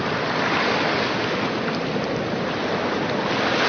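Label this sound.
ocean waves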